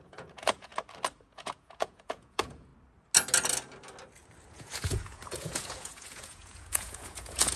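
Light, irregular clicks and taps, two or three a second, from hands working on a chainsaw that is not running. About three seconds in comes a sudden scraping rustle, then a low rumble with a few dull thumps.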